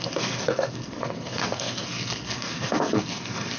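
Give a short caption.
Hands handling sealed cardboard trading-card boxes on a table: irregular taps, knocks and light rustling as the boxes are moved and picked up.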